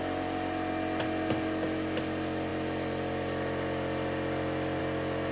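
Electric air compressor running steadily, a constant motor drone, as it builds tank pressure back up for the pneumatic nail gun. A few light clicks come between a half and two seconds in.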